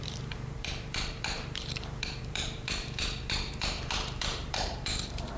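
Small hammer tapping a chisel against salt-encrusted rock and plaster, chipping off salt crystals: about fourteen sharp, evenly paced metallic taps, roughly three a second, starting about a second in and stopping near the end.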